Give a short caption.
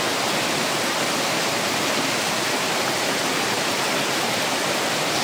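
Stream water rushing and splashing over rocks in a small cascade, a steady noise with no breaks.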